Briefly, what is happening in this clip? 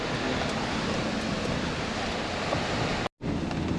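Steady engine and road noise heard inside a van's cab while driving.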